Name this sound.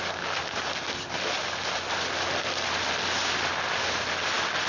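tent fabric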